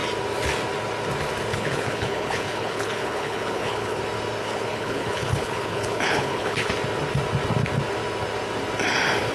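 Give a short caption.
Scattered small clicks and taps of wires and a screwdriver being worked onto the screw terminals of a heavy-duty toggle switch, over a steady background hum.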